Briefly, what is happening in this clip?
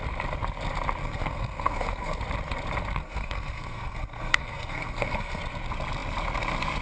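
Off-road vehicle driving along a dirt trail: engine running with tyre and road rumble and wind over the hood-mounted camera.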